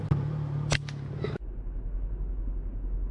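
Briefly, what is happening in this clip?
Slingshot shots.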